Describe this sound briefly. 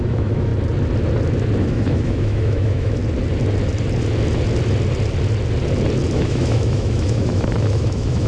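Wind rushing over a body-mounted onboard camera on an electric streamliner under way across salt flats.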